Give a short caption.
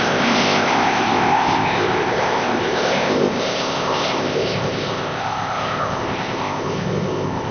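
Several dirt-track limited modified race cars running laps together, loud and continuous, their engines rising in pitch as they accelerate and falling as they back off, the notes of different cars overlapping.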